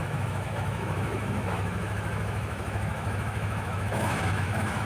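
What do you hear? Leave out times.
A Honda CBR150R's single-cylinder engine running.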